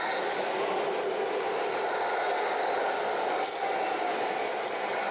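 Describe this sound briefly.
Hydraulic pump of a 1/14-scale RC tipper running steadily with a whine while the ram holds the tipper body raised, with a few light clinks.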